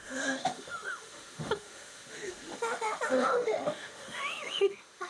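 A man retching over a toilet bowl, gagging on a spoonful of dry ground cinnamon, while people laugh, with high-pitched laughter near the end.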